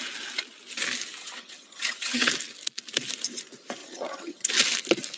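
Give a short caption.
Barn owl moving about in a wooden nest box: irregular scratching and scraping on the wood and in the shavings.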